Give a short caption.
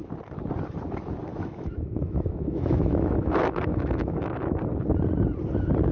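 Wind buffeting the camera microphone.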